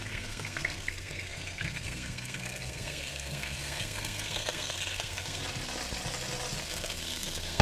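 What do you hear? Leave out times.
Basa fillets with olives and lemon zest frying in oil in a nonstick pan, a steady sizzle.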